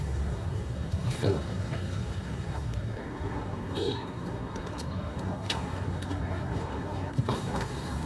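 Jiang xiang bing flatbread cooking on a hot griddle with a steady sizzle over a low hum, broken by about five sharp knocks, most of them in the second half.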